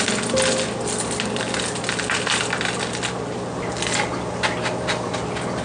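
Limestone sand being pressed and worked in by hand: an irregular run of gritty crunches and small crackles, with a few sharper scrapes about midway.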